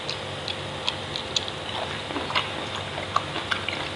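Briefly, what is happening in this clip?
Close-up eating sounds: a man biting and chewing raw shrimp chilled in fish sauce, with fresh leafy greens.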